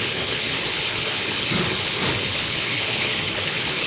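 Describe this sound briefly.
Compressed-air paint spray gun hissing steadily as it sprays black paint onto a sewing machine body casting, with a few brief breaks in the hiss.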